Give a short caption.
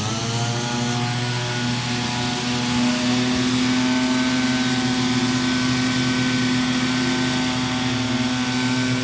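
Stand-on lawn mower's engine running steadily while cutting grass.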